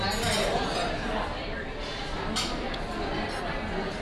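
Chatter of many diners in a restaurant dining room, with a single sharp clink about two and a half seconds in.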